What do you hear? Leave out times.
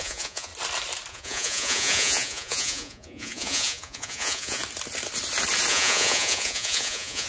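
Thin plastic bags of round diamond-painting drills crinkling as they are handled and shuffled.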